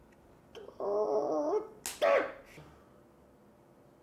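A person making wordless vocal sounds: a short wavering squeal, then a sharp click and a brief loud yelp right after it.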